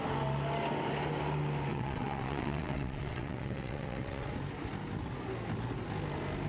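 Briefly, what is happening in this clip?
Diesel engine of a ten-wheel dump truck running and revving up and down several times as its raised tipper body is lowered after dumping soil.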